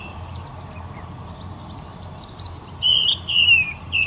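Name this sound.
songbird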